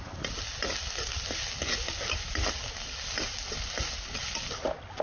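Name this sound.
frying food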